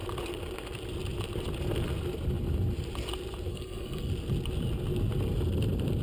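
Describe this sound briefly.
Mountain bike riding over a dirt and rocky trail: tyres crunching on loose stones and the bike rattling, with wind rumbling on the camera microphone.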